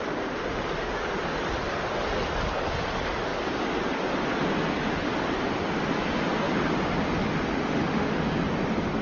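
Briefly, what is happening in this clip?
Atlantic surf washing up a sandy beach: a steady rushing noise that swells and eases slightly, with some wind on the microphone.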